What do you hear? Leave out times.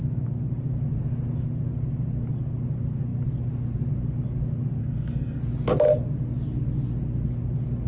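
Steady low electrical or room hum.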